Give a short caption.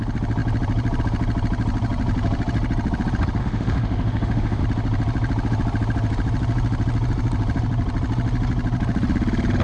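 Suzuki DR650's single-cylinder four-stroke engine running as the bike is ridden, its revs rising and falling a few times as the throttle opens and closes.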